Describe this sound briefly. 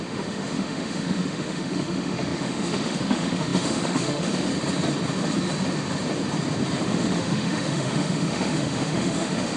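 Long CSX freight train of autorack and tank cars rolling past.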